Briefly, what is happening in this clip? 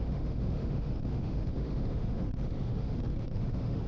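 Car driving at speed, heard from inside the cabin: steady, loud engine and road noise.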